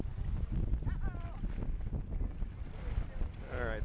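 Wind buffeting the microphone: a steady, fluctuating low rumble. A short, high, wavering voice comes about a second in, and speech starts just before the end.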